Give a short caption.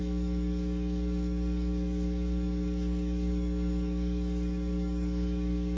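Steady electrical mains hum: a low, unchanging buzz made of several fixed tones, with nothing else over it.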